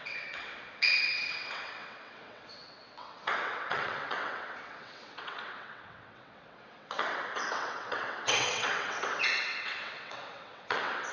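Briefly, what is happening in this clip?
Table tennis ball clicking off rubber-faced paddles and the table in several quick rallies, each hit a sharp click with a short ringing ping. The hits come in bursts of rapid back-and-forth exchanges, with quieter pauses between points.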